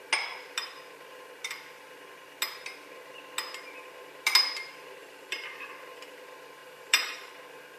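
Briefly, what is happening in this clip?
A metal spoon stirring and clinking against small glass bowls of liquid: about a dozen sharp, irregularly spaced clinks, each ringing briefly.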